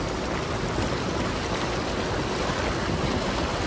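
Steady rush and wash of floodwater pushed aside by a Jeep driving slowly through it, throwing up a wake.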